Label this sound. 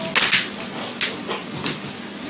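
cat toy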